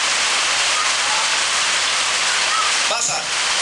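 A steady, even hiss with no rhythm fills the pause in the talk, and a brief bit of voice comes about three seconds in.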